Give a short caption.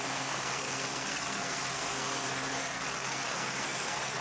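Airbus H125 helicopter running on the ground with its rotors turning: a steady high whine from its Arriel 2D turboshaft over a continuous low rotor hum.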